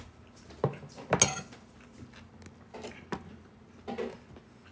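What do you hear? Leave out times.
Plates and cutlery being handled and set down on a table: a series of knocks and clinks.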